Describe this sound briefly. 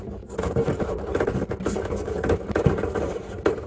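Kitchen faucet's threaded mounting nut being hand-tightened up the shank, against its rubber and metal washers.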